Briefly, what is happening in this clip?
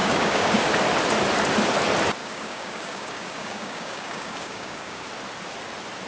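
Heavy rain pouring down in a steady hiss.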